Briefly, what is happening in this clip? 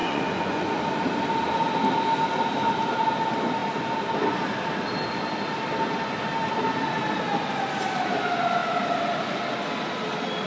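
A train running through the station hall.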